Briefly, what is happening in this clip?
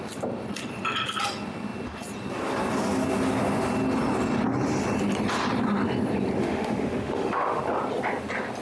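A chef's knife knocks and clicks against a whole sea bass and a plastic cutting board as the fish is cut open and cleaned, over a steady kitchen hum.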